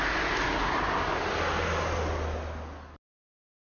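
A car driving past on the road, steady engine and tyre noise with a low rumble, cut off abruptly about three seconds in.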